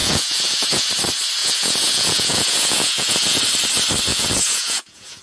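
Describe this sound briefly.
A pressure cooker whistle: steam hissing out under the weight valve.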